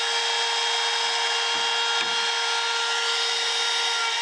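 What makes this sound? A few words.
router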